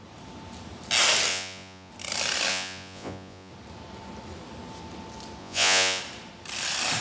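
Packing tape ripping off a handheld tape dispenser in four short, loud pulls, in two pairs a few seconds apart.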